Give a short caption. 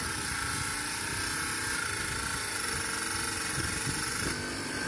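A small motor-driven abrasive disc grinding a hand-held piece of PVC plastic.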